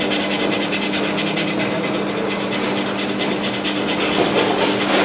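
Stiff paintbrush scrubbing in quick, repeated strokes over the painted plastic skin of an aircraft scale model, a faint dry scratching rub. The scrubbing wears the top paint away to make chipping.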